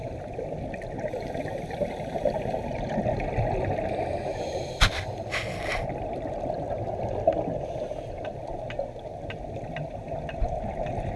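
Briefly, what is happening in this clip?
Muffled underwater sound through a GoPro's waterproof housing.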